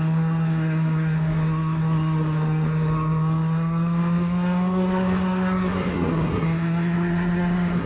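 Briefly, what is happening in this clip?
Snowmobile engine running under steady throttle while the sled is ridden. Its loud engine note rises and dips gently several times as the throttle changes.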